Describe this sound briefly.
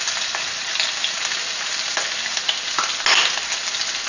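Thin bacon slices frying in a non-stick pan: a steady high sizzle with scattered sharp pops and crackles, a few of them louder.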